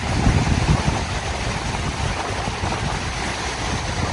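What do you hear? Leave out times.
Wind buffeting a phone's microphone in uneven low gusts, over a steady hiss of rippling river water.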